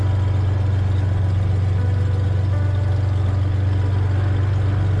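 Cessna 182S's fuel-injected six-cylinder Lycoming IO-540 engine and propeller running with a steady, unchanging low drone, picked up through the headset intercom feed.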